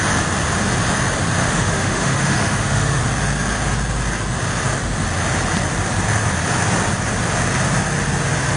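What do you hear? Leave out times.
Landing craft's diesel engines running steadily under way.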